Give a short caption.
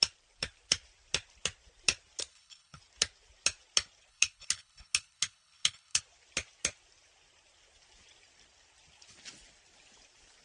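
Tent stake being hammered in.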